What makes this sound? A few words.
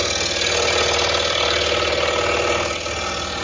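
scroll saw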